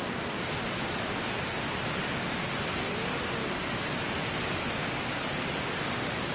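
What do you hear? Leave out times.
Valley stream flowing, a steady even wash of water noise.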